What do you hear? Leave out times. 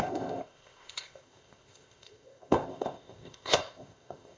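Metal clamps and a wooden stop block being handled and fitted to a table saw's outfeed table: scattered clicks, scrapes and clacks of metal on wood.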